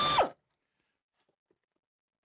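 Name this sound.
power ratchet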